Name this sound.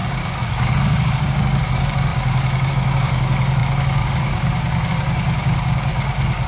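motorcycle engine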